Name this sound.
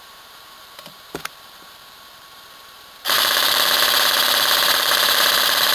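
airsoft gun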